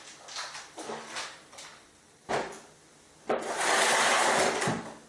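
Plastic items being handled and packed away: a few light knocks, a sharper knock about two seconds in, then about a second and a half of loud scraping as a clear plastic storage box is slid across the floor.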